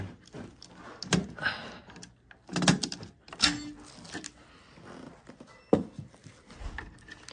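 A handful of separate sharp clicks and knocks, with light plastic rattling in between, as a gloved hand handles a wall thermostat's exposed circuit board and pulls out its AA batteries.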